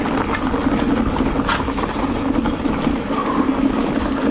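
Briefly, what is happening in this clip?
Mountain bike rolling down a rocky dirt trail: a steady rumble of tyres over gravel and stones, with constant small knocks and rattles from the bike.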